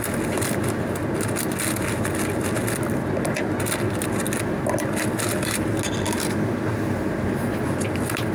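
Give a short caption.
Things being unpacked and laid out on a desk.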